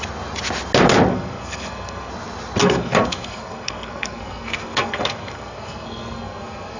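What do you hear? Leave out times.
Wire stripper clamping and pulling insulation off the cut ends of an extension cord.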